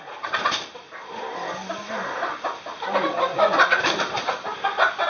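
Domestic hens clucking and squawking as they are herded and handled, with rustling and flapping, busier and louder from about three seconds in.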